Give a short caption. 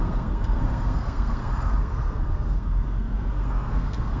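Steady low rumble of a car's engine and tyres on the road, heard from inside the moving car.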